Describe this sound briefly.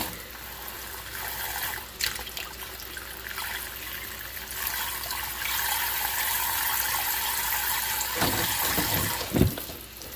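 Tap water running steadily into a stainless steel sink full of soapy suds, with a few sharp knocks and clinks of dishes being handled.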